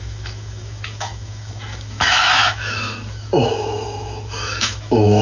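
A man gasping loudly for breath as he finishes chugging a drink, about one and a half seconds in. A short groan falls in pitch, then comes a sharp click and a drawn-out groan near the end.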